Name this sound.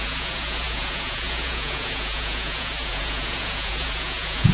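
applause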